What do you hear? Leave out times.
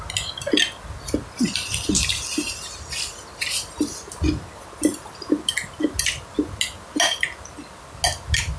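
Someone quietly eating noodle soup: chewing and mouth sounds, with scattered small clicks and clinks of a metal spoon and chopsticks against a ceramic bowl.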